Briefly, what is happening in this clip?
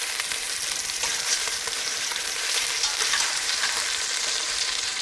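Hot oil and meat juices sizzling and crackling steadily in a stainless steel pot after browning turkey pieces, with the gas burner just turned off.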